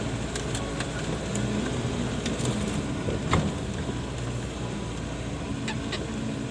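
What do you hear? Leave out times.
Car engine running as the vehicle drives over a rough, rutted dirt track, heard from inside the cabin, with scattered knocks and rattles from bumps.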